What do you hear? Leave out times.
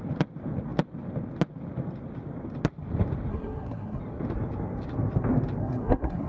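Fireworks display.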